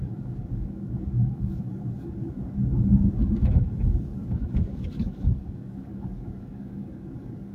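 Low road and engine rumble of a moving car, heard from inside the cabin. From about two and a half seconds in, the rumble grows louder and uneven for a few seconds, with a few faint clicks, then settles back.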